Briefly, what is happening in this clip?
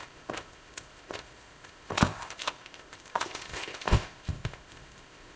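Wood being cracked and chopped by hand.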